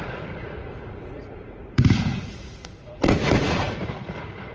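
Winda "Rags to Riches" 500-gram firework cake firing: one sharp report about two seconds in, then two more a quarter second apart just past three seconds, each trailing off over about a second.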